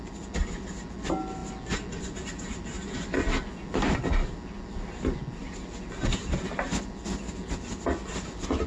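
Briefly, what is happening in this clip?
Hands rolling and pressing white-wheat bread dough on a floured wooden board.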